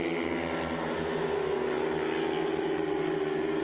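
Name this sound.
speedway motorcycle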